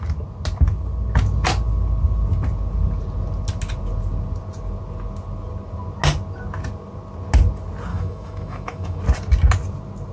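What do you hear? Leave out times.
Sharp plastic clicks as the snap-in clips of a tablet's back cover let go under a plastic pry pick.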